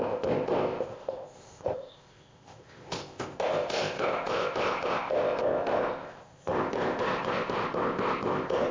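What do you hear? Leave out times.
Mallet tapping wooden plant-stand parts together.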